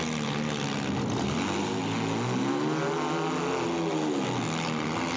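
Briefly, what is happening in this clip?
Several small four-cylinder demolition derby cars' engines revving up and falling back over one another, in repeated rising and falling swells as the cars drive and ram in the arena.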